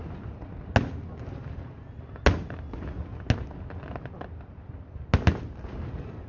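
Aerial fireworks shells bursting: a sharp bang every second or two, two in quick succession near the end, over continuous rumbling and crackling from the display.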